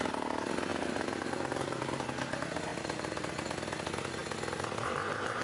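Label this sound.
chainsaw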